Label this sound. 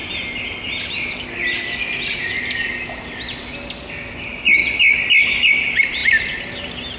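bird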